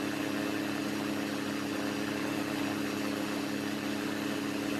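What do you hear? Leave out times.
Quicksilver ultralight's engine and propeller running steadily in flight, heard from on board.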